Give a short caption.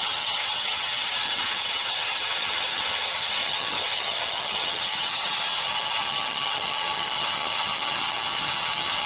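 Power grinders working a 52100 bearing-steel knife blade.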